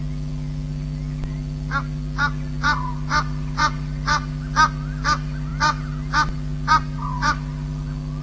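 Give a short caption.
An unseen animal calling.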